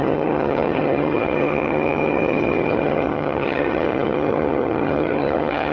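Russian-built series 81 metro train (81-572/81-573 cars) approaching through the tunnel and running into an underground station: a steady rumble, a brief high whine about one and a half seconds in, and sharp clicks from the wheels about three and a half and five and a half seconds in.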